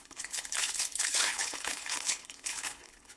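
Foil wrapper of a trading-card pack being torn open and crinkled by hand, a crackly rustle lasting about three seconds.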